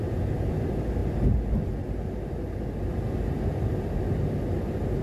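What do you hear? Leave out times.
Steady low rumble of a car driving along a city street: engine and tyre noise, with a few brief louder bumps.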